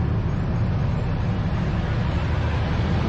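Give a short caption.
Low, steady rumble of tanks and military trucks driving past on a paved street, their heavy engines running.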